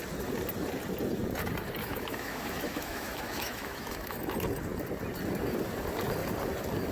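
Steady low rumble of wind buffeting the microphone, mixed with a mobility scooter rolling along wooden pier boards, with faint ticks scattered throughout.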